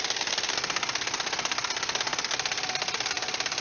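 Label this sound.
impact wrench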